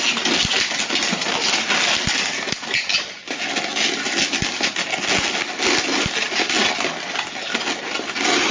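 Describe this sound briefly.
Latex modelling balloons rubbing and squeaking against each other as hands twist and wrap them.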